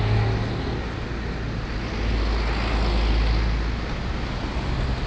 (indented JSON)
{
  "title": "Zhuangjing Rd., Banqiao Dist., New Taipei City - Traffic Sound",
  "date": "2015-09-16 13:41:00",
  "description": "Traffic Sound\nBinaural recordings\nSony PCM D100+ Soundman OKM II",
  "latitude": "25.03",
  "longitude": "121.47",
  "altitude": "14",
  "timezone": "Asia/Taipei"
}